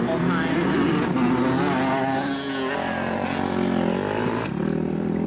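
Dirt bike engines revving at the track, their pitch rising and falling with the throttle.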